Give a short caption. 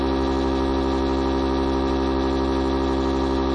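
Electric inflation pump running steadily as it pumps air through its hose into an inflatable boat's tube: a loud, constant motor hum that does not change in pitch.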